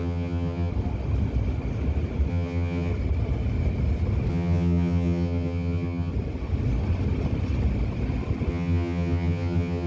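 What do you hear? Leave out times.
Steady rumble of a passenger train's wheels on the rails, heard on board as it runs over a long steel rail bridge, with a thin steady high whine over it.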